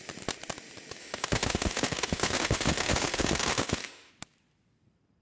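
"Fiery frog" ground fountain firework spraying sparks: a hiss full of popping crackles that builds about one and a half seconds in to a loud, dense crackling finale, then dies away near the end with one last pop.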